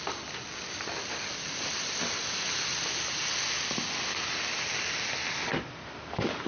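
Printing paper being peeled slowly off a freshly inked woodcut block, the tacky ink letting go with a steady fine crackling hiss that grows a little louder, then stops abruptly about five and a half seconds in. A few faint clicks.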